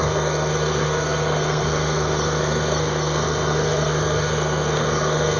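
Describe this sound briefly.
Intimidator stump grinder's engine running steadily.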